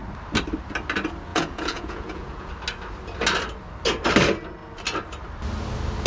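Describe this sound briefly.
Irregular knocks and clatter as a two-burner propane camp stove and a frying pan are set out on a wooden truck-bed kitchen drawer.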